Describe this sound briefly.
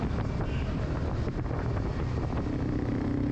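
Motorcycle engine running at road speed.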